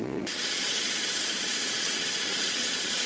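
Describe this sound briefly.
Workshop sounds.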